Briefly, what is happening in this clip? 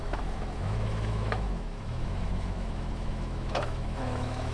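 Kobelco mini excavator's diesel engine running under load while the hydraulics work the boom and grapple pulling stumps, with several sharp knocks through it.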